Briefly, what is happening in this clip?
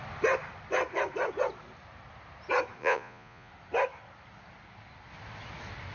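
A dog barking off and on, single barks and quick runs of three or four, with a steady low rumble underneath.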